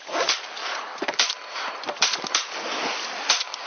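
Shotgun fired at flying ducks: a rapid string of about five sharp shots within four seconds.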